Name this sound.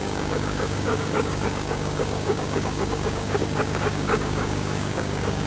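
dog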